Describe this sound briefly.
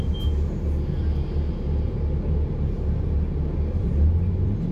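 City bus engine idling with a steady low rumble, heard from inside the bus while it stands still.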